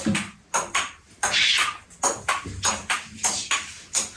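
Table tennis rally: a plastic ping-pong ball clicking off paddles and bouncing on a wooden tabletop, a few light taps a second.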